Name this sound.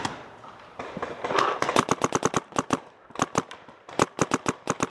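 paintball marker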